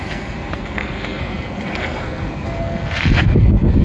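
Steady outdoor background hiss, then wind buffeting the phone's microphone from about three seconds in as an irregular low rumble.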